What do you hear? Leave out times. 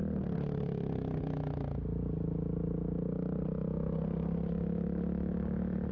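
Suzuki DR-Z400S single-cylinder four-stroke running through an MRD Z-Pro exhaust with the baffle removed, under way on the road.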